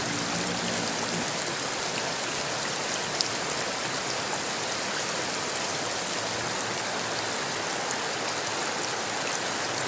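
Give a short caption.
River water rushing steadily over a fast, choppy current.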